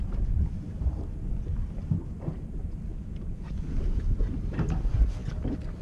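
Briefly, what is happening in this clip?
Wind buffeting the microphone as a low, uneven rumble.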